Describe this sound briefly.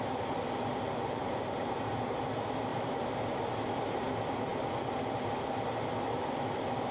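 Steady, unchanging cockpit noise of a fighter jet in flight: engine and rushing air heard through the canopy, with a constant hum.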